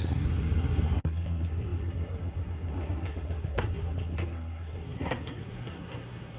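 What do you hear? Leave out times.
Low, steady rumble of a moving vehicle with scattered clicks and knocks.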